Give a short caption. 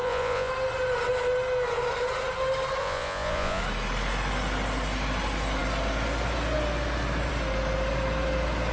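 Electric off-road winch motor whining steadily as it hauls a 4x4 on its cable, over a running engine.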